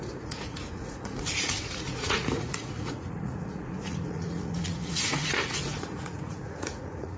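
A paper instruction leaflet is handled and unfolded, rustling softly, with two louder crisp crackles about two and five seconds in.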